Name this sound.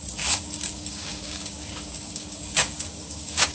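knife chopping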